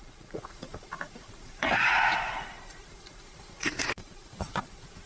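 Handling noise as the camera is moved by hand: scattered light clicks and knocks, a short rustle about two seconds in, and a few sharp clicks about four seconds in.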